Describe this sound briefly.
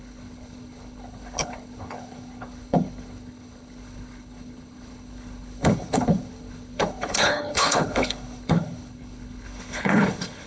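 Scattered clicks, taps and knocks of plastic and metal as a Panasonic microwave door's latch hook and its spring are handled and refitted with pliers.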